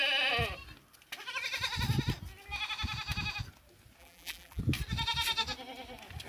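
Goat bleating repeatedly: four long, wavering calls of about a second each, and a shorter one near the end.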